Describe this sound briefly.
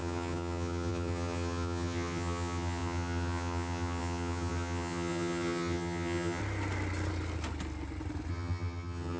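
Off-road buggy engine running under way on a dirt trail, a steady drone whose pitch and loudness step up and down a few times as the throttle changes.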